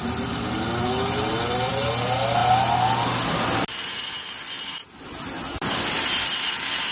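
Porter-Cable bench grinder switched on, its motor spinning up with a whine that rises over about four seconds. After a couple of breaks it runs at speed with a steady high-pitched whine.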